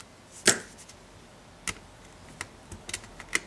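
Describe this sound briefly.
Hands and a small screwdriver working on an HP 250 G5 laptop's plastic palmrest and touchpad assembly: irregular sharp clicks and taps of plastic and small metal parts, spaced apart with short pauses.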